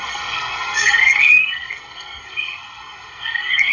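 Birds chirping in the background, with a rising chirp about half a second in and another near the end.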